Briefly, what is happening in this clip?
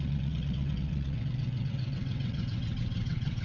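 AMC 290 V8 in a 1969 AMC Rebel, just started.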